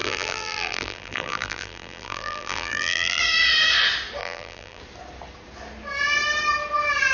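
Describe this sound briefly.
A cat meowing repeatedly.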